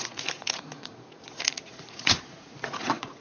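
Plastic lure packaging crinkling and rustling as the packs are handled and moved about in a cardboard box, with one sharper crackle a little under two and a half seconds in.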